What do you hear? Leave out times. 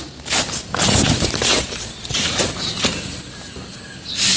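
Footsteps of people walking along a road, irregular scuffing steps.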